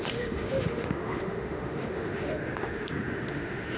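Chatter of many people talking at once in the background, with no single voice standing out, and a few faint clicks.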